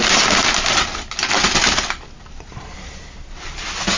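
Crumpled brown kraft packing paper being pulled out of a cardboard box, crinkling and rustling loudly for about two seconds, then going quieter.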